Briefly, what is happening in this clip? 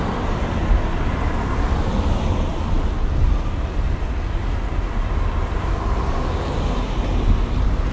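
Street ambience: an uneven low rumble of wind on the microphone over light road-traffic noise.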